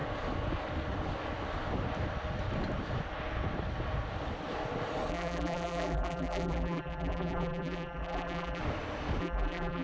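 Steady rushing noise of wind buffeting a handlebar-mounted camera's microphone on a moving mountain bike, mixed with tyre hum on asphalt.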